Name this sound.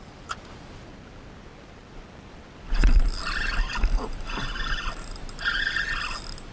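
fishing reel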